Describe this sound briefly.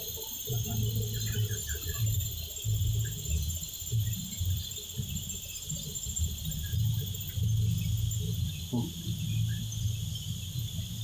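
Steady chorus of tropical insects, several high-pitched tones held unbroken, with wind rumbling on the microphone in gusts.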